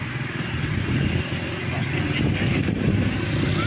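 Loud, steady outdoor rumble of wind buffeting the microphone beside a highway, mixed with the noise of passing cars. It cuts off suddenly at the end.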